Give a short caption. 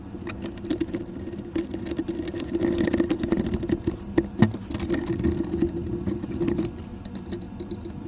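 Hands twisting and pulling on the wiring and fuse inside an opened battery charger: irregular metallic clicks, rattles and rustling, coming in busy spells.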